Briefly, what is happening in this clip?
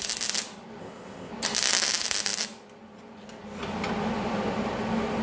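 MIG welder tacking the corners of 1-inch, 1/8-inch-wall steel square tubing.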